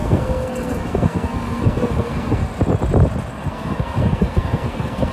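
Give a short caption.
Bobcat compact track loader's diesel engine running hard as the machine drives and pushes dirt with its bucket, with scattered clanks over the steady engine note.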